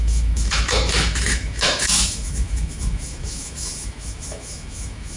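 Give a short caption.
A sheet of origami paper being handled, folded and creased by hand: faint crinkles, rustles and rubs of paper, coming in scattered spells with quiet stretches between.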